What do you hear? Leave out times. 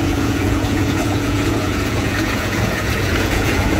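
A steady low mechanical hum, as of a motor or machine running continuously.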